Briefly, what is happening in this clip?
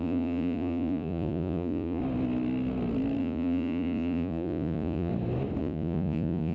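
Motocross bike's single-cylinder engine at racing speed, close up from a helmet-mounted camera. It revs up and drops back again and again through gear changes.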